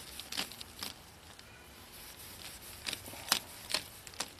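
Plastic-sheathed electrical cable being drawn through a wet cloth and off its coil: soft rubbing and rustling with a scattering of sharp clicks as the loops knock and slip.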